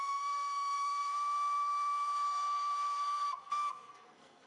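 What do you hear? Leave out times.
Narrow-gauge steam locomotive whistle.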